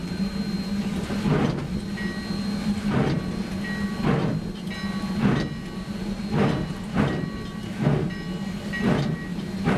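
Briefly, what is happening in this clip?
Sierra Railway No. 3, a 4-6-0 ten-wheeler steam locomotive, heard from the cab.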